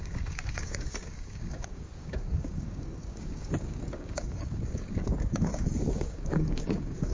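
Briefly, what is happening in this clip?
Mountain bike rattling down a rocky singletrack: tyres rumbling over stones with a constant clatter of knocks from the bike, and wind buffeting the microphone.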